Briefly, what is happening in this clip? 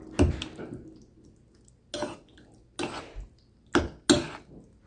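Metal spoon clinking and scraping against a ceramic bowl as thick chicken rice porridge is stirred: about a dozen separate light clicks, irregularly spaced.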